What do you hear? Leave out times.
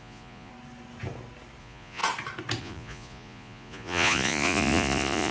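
A few knocks and clicks.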